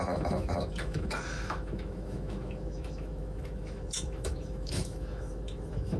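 Scattered small clicks and light knocks from a cutting board and bowl being handled at a kitchen sink, with a sharper click about three and a half seconds in and another about four and a half seconds in, over a faint steady hum.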